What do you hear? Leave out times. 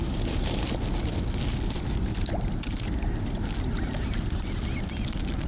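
A flock of Canada geese feeding and jostling in shallow water at a rocky shore: many short splashing and pecking clicks over a steady low rumble.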